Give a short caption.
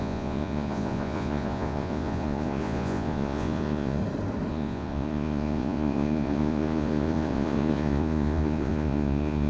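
A double-stack container train's well cars rolling past: a steady rumble and clatter of steel wheels on the rails.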